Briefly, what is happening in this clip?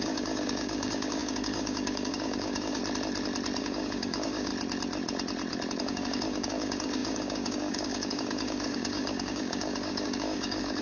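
Husqvarna 236 X-Torq two-stroke chainsaw engine running steadily with the chain out of the wood.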